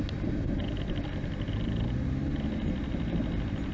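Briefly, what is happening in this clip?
Low, steady rumble of the Boeing 767-322ER's two Pratt & Whitney PW4060 turbofans as the airliner slows on its landing rollout.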